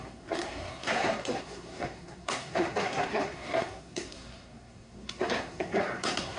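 A utensil scraping and knocking against the inside of a container, loosening half-frozen banana-strawberry sorbet stuck to its walls and bottom. Irregular scrapes, with a short lull a little past the middle.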